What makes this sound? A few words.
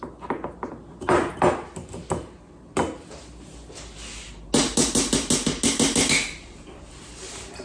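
strainer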